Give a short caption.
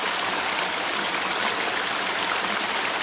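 Mountain stream running over rocks, a steady rush of water that changes with each shot.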